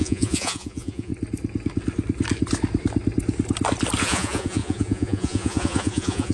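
A small engine running steadily with a fast, even throb, under the squelches and drips of hands scooping wet mud and water.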